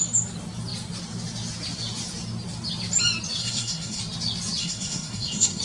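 House sparrows chirping, many short, high chirps overlapping, with a steady low hum underneath.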